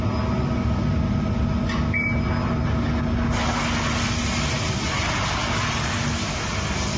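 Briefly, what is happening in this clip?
2002 Mazak FH-4800 horizontal CNC machining center running under coolant.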